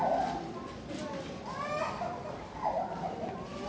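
A man's voice speaking over a public-address system, with rising pitch in some phrases and echo from the loudspeakers.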